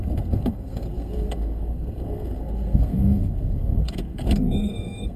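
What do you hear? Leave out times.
Jeep Grand Cherokee driving slowly over rough off-road ground, heard from inside the cabin: a steady low engine and road rumble with jingling rattles, and a few sharp knocks as it goes over bumps.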